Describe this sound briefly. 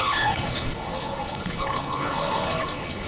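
Domestic fowl calling now and then in short pitched calls.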